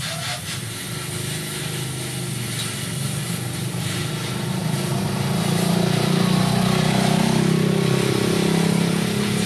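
A motor vehicle's engine, a steady hum that swells to its loudest about seven and a half seconds in and then eases off.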